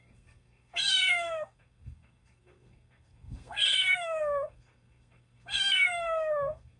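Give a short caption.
Calico kitten mewing.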